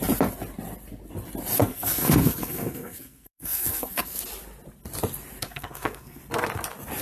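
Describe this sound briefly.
A cardboard shipping box being handled and opened by hand.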